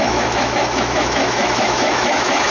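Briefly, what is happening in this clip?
Caterpillar diesel engine running steadily under load, driving a vintage Lokomo jaw rock crusher, with a dense clatter of crushed stone pouring down the chute.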